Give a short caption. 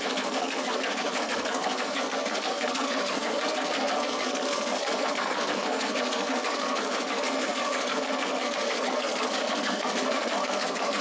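1968 Frigidaire Rollermatic top-loading washing machine agitating a tub of water with its Deep Action agitator: a steady, fast, rhythmic mechanical chatter mixed with churning water.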